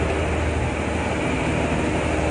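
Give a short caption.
Steady drone of the fishing boat's machinery, with a few light clicks of a metal ladle against a large aluminium rice pot as the rice is stirred.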